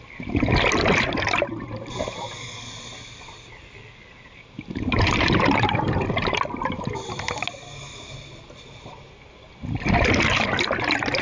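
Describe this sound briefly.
Scuba diver breathing through a regulator, recorded underwater.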